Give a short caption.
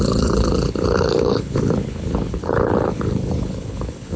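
Kitten purring steadily on a lap.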